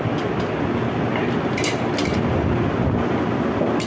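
Aluminium pressure cooker lid being seated and its handle swung shut, giving a few light metal clicks, the last near the end, over a steady low hiss.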